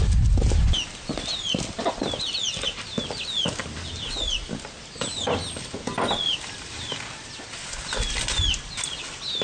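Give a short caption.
Chickens clucking around a farmyard, with small birds chirping and scattered footsteps and knocks.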